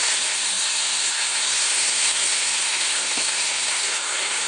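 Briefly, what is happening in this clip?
Taro stems and roselle leaves sizzling in hot oil in a metal wok as they are stir-fried with a steel spoon.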